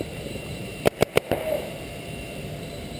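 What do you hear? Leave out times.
Paintball marker firing rapid strings of shots.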